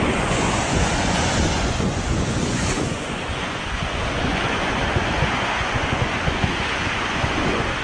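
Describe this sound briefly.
Lake Superior waves breaking and washing up on a sandy beach, the surf swelling and easing, with wind buffeting the microphone.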